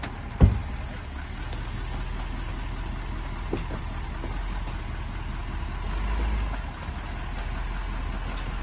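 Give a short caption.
GMC Sierra 3500's Duramax diesel engine running with a steady low drone as the truck creeps through a tight turn towing a fifth-wheel trailer. A few sharp clunks sound over it.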